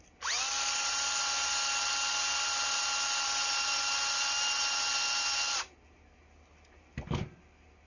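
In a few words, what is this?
power drill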